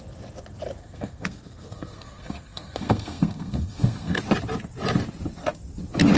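Tools and a toolbox being handled as a prop wrench is stowed: scattered clicks and knocks, a sharp click about a second in, and the loudest clatter about five and a half seconds in.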